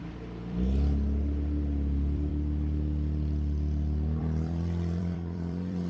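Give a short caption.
4x4 off-roader's engine running.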